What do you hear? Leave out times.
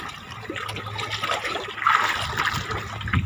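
Sea water lapping and splashing in small, irregular trickles and splashes, over a faint steady low hum.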